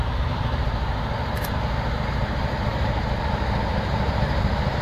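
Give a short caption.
Railtour hauled by Class 37 and Class 47 diesel locomotives approaching and passing close by.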